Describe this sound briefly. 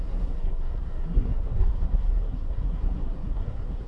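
Steady low rumble of a moving car heard from inside: tyre and road noise with engine drone.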